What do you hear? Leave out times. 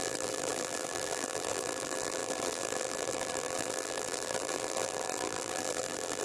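Motor-driven cutter spindle on a watchmaker's lathe set up for cutting a pinion, running steadily through its belts. A few tones in the sound drift slightly in pitch now and then.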